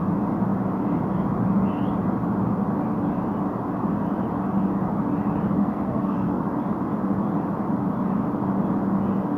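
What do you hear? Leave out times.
Steady background noise with a constant low hum, and faint, brief high chirps now and then.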